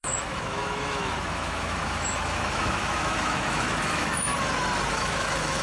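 Diesel engine of a large Euclid off-highway dump truck running steadily at a work site, starting abruptly about a quarter second in.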